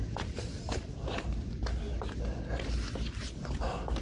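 Footsteps: an irregular string of light, quick steps over a low steady rumble.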